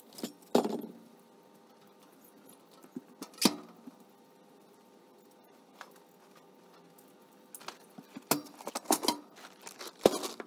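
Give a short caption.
Camping gear being set down on a kei truck's rubber-matted bed: scattered metallic clanks, clatters and knocks as a small metal stove and a wooden board are put in place.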